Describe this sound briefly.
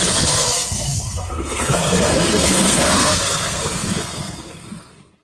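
Sea water lapping and washing in small waves, rising and falling.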